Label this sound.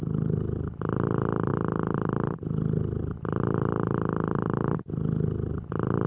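cat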